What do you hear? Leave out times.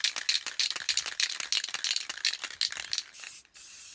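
Aerosol spray paint cans hissing.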